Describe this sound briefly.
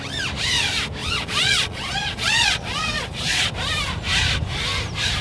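Carbon fishing pole being shipped hand over hand.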